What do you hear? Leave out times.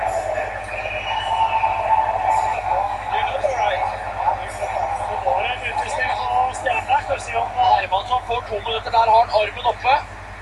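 Voices in an ice hockey arena: many people shouting and talking over one another during a scuffle at the boards.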